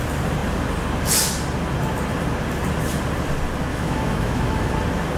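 Steady low hum and hiss of room and sound-system noise, with a brief hiss about a second in and a few faint clicks.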